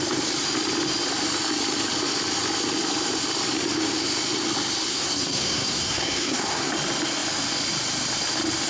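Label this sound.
drill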